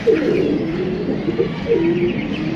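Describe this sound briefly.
Pigeons cooing over and over in low, repeated phrases, with small birds chirping faintly behind.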